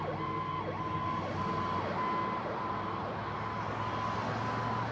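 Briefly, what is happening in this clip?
Emergency siren on a fire battalion chief's response vehicle moving through traffic, over the sound of passing cars.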